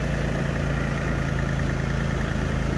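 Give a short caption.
A subcompact tractor's Yanmar diesel and the towed Swisher Brush King rough-cut mower's gasoline engine running steadily together under load while mowing tall grass.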